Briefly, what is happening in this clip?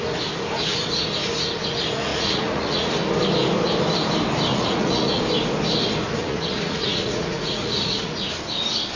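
A cloth rubbed back and forth over a rosewood knife handle with brass pins, polishing on a finish, heard as a steady scrubbing swish.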